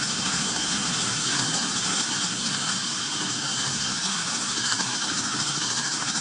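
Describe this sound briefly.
CH-46E Sea Knight tandem-rotor helicopter running close by: steady rotor and engine noise with a thin, steady high whine.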